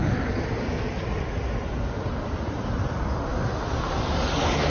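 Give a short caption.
Street traffic noise.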